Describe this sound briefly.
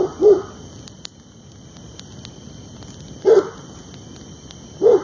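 A dog barking.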